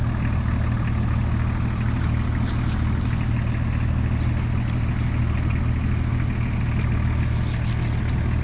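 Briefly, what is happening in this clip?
A 4WD's diesel engine idling steadily at a constant, unchanging speed, with no revving.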